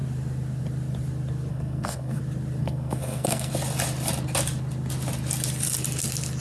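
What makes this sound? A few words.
plastic bag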